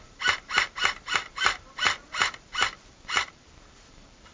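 A quick run of about eleven sharp mechanical clicks, roughly three a second, that stops a little past halfway.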